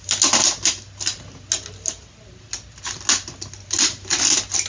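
Plastic Hot Wheels track and toy cars clattering: a string of irregular sharp clicks and knocks, bunched about half a second in and again near the end, the loudest around four seconds.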